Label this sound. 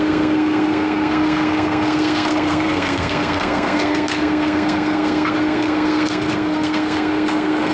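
garbage truck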